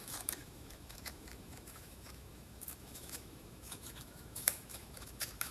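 Small scissors snipping printed paper, trimming the crayon-marked edges off a cut-paper flower: faint, irregular snips spread through.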